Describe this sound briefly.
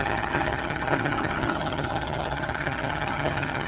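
Eicher 380 40 HP tractor's diesel engine running steadily, with a knocking note.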